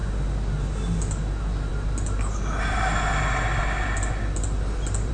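A computer mouse clicking about five times while settings are picked from dropdown menus, over a steady low hum. A breathy rush, like an exhale near the microphone, sits in the middle for about a second and a half.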